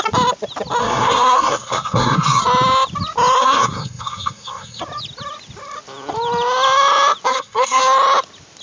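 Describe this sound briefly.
Backyard chickens clucking and calling while they feed, in irregular runs of short clucks.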